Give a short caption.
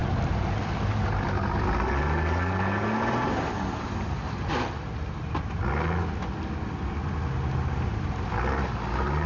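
Off-road 4x4 engine running steadily.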